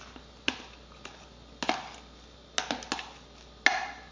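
Metal spoon stirring shrimp in a clear plastic container, knocking and clicking against the container at irregular intervals, about eight sharp taps.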